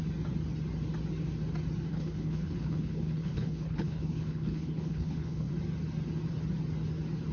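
Steady low hum with one constant tone and a rumble beneath it, even throughout: background room noise from an unseen machine.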